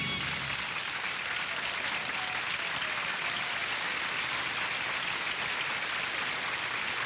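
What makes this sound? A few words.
applause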